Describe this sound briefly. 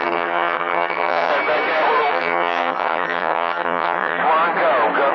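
CB radio receiver on channel 28 picking up long-distance skip: voices over static, hard to make out, from distant stations.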